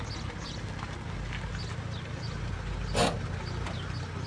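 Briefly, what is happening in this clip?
Two-stroke moped engine running steadily while riding.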